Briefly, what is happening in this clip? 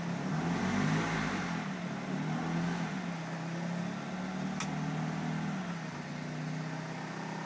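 1968 Fiat 500F's air-cooled two-cylinder engine starting after seven years laid up: it catches almost at once and runs.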